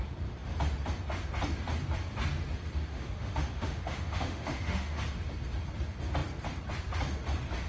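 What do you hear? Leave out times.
Container wagons of a freight train rolling past, their wheels clacking over the rail joints again and again above a steady low rumble.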